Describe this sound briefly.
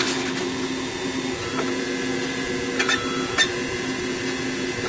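Pistol-grip transformer soldering gun humming steadily while held on a solder joint, with a scatter of sharp clicks and taps from handling the work.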